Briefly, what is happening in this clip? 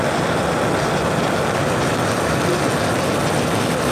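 Chopped vegetables sizzling as they sauté in a steel pan on a gas canister stove.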